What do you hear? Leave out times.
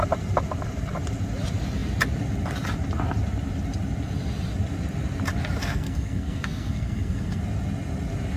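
Spoon scraping and tapping on a pressure cooker pot while scooping out cooked rice.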